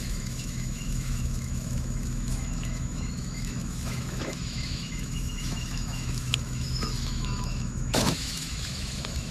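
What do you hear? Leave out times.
Steady background with a low hum, a thin high steady tone above it and scattered faint chirps.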